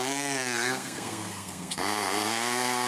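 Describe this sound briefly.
Peugeot 205 and 206 rally cars driven hard through bends one after another. Their engines rev up through the gears, and the engine note drops sharply and climbs again several times as they brake for corners and accelerate out.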